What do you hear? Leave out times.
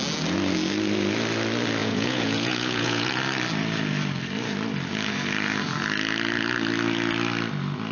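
Dirt bike engine revving, its pitch climbing and dropping over and over as the throttle is worked and the gears change.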